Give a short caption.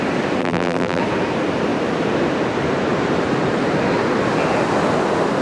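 Ocean waves breaking: a steady wash of surf noise.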